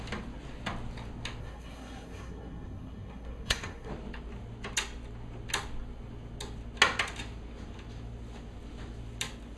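Phillips screwdriver and screws clicking against the metal chassis as a TV power supply board is screwed back down: about ten sharp, irregularly spaced clicks, the loudest a little past the middle. A steady low hum runs underneath.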